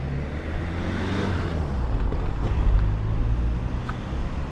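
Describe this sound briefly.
Outdoor street ambience: a steady low rumble.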